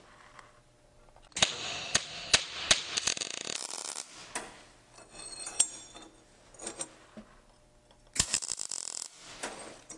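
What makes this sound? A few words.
MIG welder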